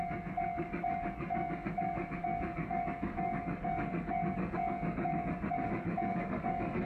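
Level-crossing warning bell ringing steadily at about two strokes a second, over the exhaust beats of the C56 steam locomotive approaching as it works up a 16 per mil grade.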